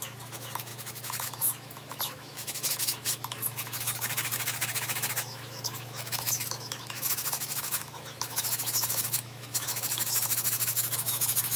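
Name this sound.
nail file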